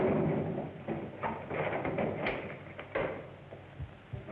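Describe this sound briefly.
Scuffling, bumps and irregular thuds of a hand-to-hand struggle in the dark.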